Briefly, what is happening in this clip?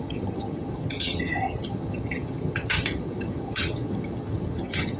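Irregular sharp clicks and light taps of metal tweezers and tiny screws against a dashcam's hard plastic housing.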